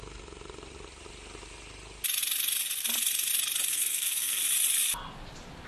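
A snake hissing: one steady hiss about three seconds long that starts and stops abruptly, after a low rumbling noise. Near the end comes a faint wavering animal call.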